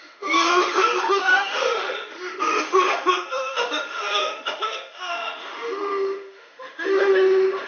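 A man's loud, acted coughing fit, hacking in repeated bouts with a short lull near the end.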